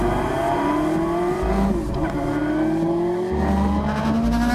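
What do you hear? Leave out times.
Enduro motorcycle engine accelerating through the gears, its pitch climbing and dropping back at each upshift.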